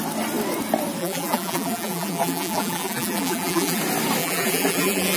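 Steady outdoor street background of vehicle engines and faint distant voices, with one sharp knock right at the start.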